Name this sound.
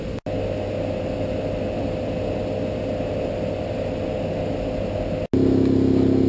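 hum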